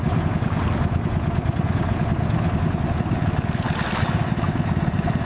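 A small boat's long-tail outboard engine running steadily, a fast low putter.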